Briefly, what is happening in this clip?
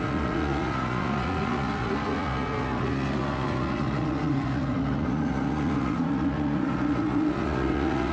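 Vintage modified race car's engine heard from inside the cockpit at racing speed.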